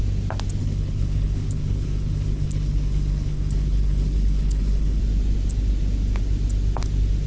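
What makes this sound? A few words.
footsteps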